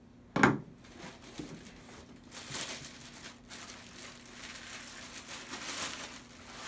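A single thump about a second in, then a thin plastic bag crinkling and rustling for several seconds as a cordless impact driver is unwrapped from it.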